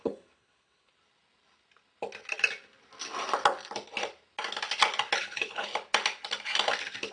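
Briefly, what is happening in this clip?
Rapid plastic-and-metal clicking and clacking of an UpLULA pistol magazine loader as .45 cartridges are pressed one after another into a pistol magazine.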